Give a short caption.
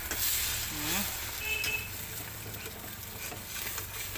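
Beaten-egg omelette sizzling in hot oil in a frying pan while a spatula turns it over, with light scraping and clicks of the spatula against the pan.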